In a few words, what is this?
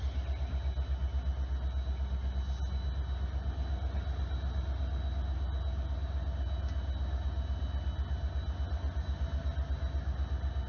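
diesel locomotive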